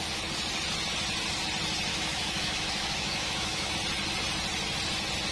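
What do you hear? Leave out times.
Sawmill band saw running and ripping a teak beam on the log carriage: a steady mechanical din with a hiss from the cut.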